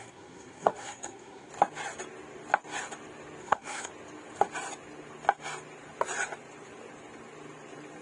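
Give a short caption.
Kitchen knife slicing raw squid into rings on a wooden cutting board.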